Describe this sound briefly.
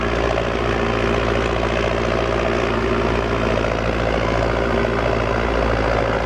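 Belarus 825 tractor's four-cylinder diesel engine running steadily under load while driving a rear-mounted rotary tiller, which churns through dry soil.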